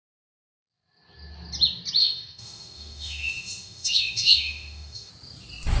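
Small birds chirping outdoors, fading in after a second or so of silence: short falling chirps in quick clusters. A sudden, much louder sound cuts in right at the end.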